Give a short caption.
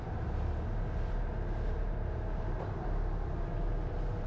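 Passenger ship's engine running steadily under way, with water rushing along the hull and wind on the microphone.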